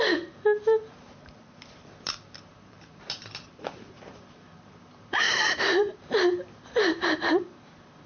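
A young woman sobbing in short, wavering high-pitched cries: a cluster of them at the start, then a quiet stretch with a few faint clicks, then another run of sobs from about five seconds in.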